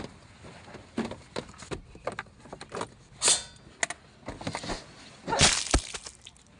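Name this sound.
knocks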